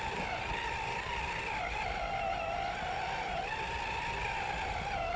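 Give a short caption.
RC rock crawler's electric motor and geared drivetrain whining steadily, the pitch wavering up and down as the throttle is worked while it crawls along the trail.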